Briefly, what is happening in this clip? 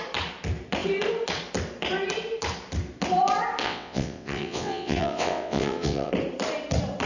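Tap shoes on a hard studio floor dancing a repeated tap step of paradiddles and dig, bank, heel, step, heel combinations.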